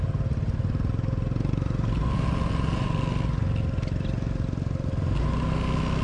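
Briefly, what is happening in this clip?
Motorbike engine running as it rides through shallow floodwater over the road, with water swishing and spraying around the wheels.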